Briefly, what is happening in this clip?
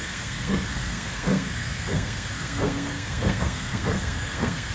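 Small 0-4-0 saddle tank steam locomotive chuffing as it hauls a train of coaches away: a regular beat of exhaust over a steady hiss.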